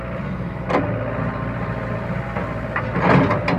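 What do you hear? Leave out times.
SDLG crawler excavator's diesel engine running steadily under load as the boom and bucket work in deep mud, with a few short sharp knocks now and then.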